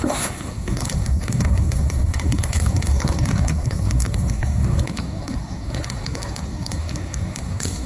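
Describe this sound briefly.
Wood campfire crackling in a steel fire ring, with sharp pops scattered irregularly throughout.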